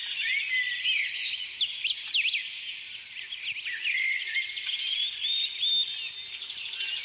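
Many small birds chirping and calling at once: a dense, overlapping run of quick high chirps and short whistles.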